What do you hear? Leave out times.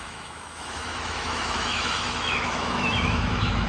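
Outdoor ambience with birds chirping again and again over a steady background hiss.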